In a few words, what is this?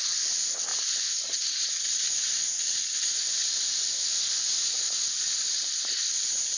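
hiss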